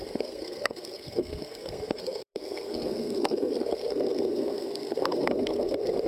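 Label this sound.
water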